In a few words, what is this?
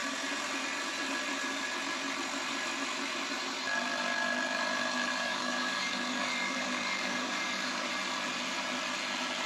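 angle grinder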